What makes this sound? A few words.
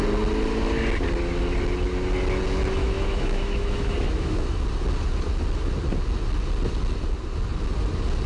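car engine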